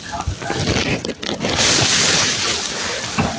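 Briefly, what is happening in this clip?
Rustling and handling noise as a phone moves against bedding fabric, in irregular bursts with a few soft knocks.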